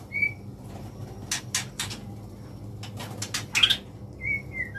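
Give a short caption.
White-rumped shamas calling: runs of sharp clicking notes mixed with short chirps.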